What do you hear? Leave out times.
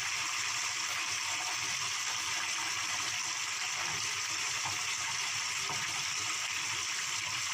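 Whole pigeons frying in hot oil in a pot with a glass lid: a steady sizzle with scattered small pops.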